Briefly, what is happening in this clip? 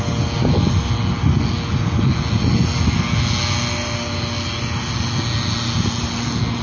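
A steady engine drone over a low rumble.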